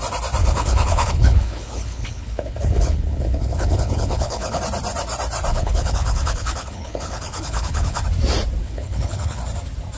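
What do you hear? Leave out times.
Colored pencil scratching across drawing paper in stretches of shading strokes.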